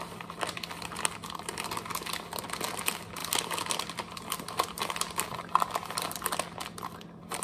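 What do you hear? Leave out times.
Plastic bag of shredded coconut flakes crinkling and rustling as it is handled and shaken out, over a faint steady low hum.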